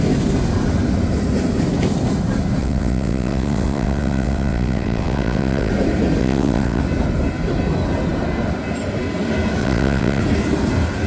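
Freight train of tank cars and covered hopper cars rolling past at close range: a steady rumble of steel wheels on rail with a wheel clickety-clack. A grade-crossing warning bell rings beneath it and comes through more clearly near the end as the rolling noise eases.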